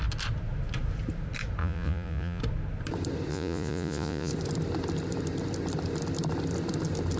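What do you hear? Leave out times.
A screwdriver driving screws into the plastic case of an electric patient lift's control box: a run of small clicks and ticks.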